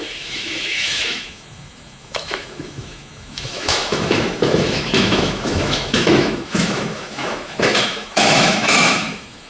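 Chalk scratching on a blackboard, followed by a run of light irregular knocks and clatters, with two loud sharp knocks near the end.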